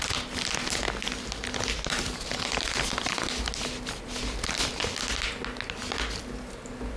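A clear plastic zip-top bag with a paper towel inside, crumpled and squeezed by hand: quiet, irregular crinkling crackles that die away about six seconds in.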